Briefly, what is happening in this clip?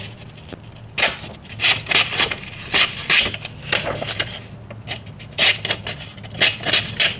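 Small pen blade of an old Kutmaster pocket knife slicing through a sheet of paper to test its fresh edge.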